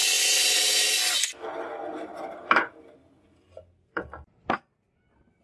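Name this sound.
bandsaw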